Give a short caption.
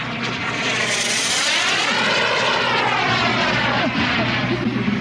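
Model jet's P180 gas turbine in flight, a steady whine that swells and fades as the jet flies its circuit.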